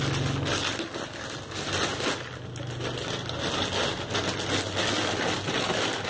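Thin clear plastic bag crinkling and crackling in irregular bursts as a guitar effects pedalboard is pulled out of it.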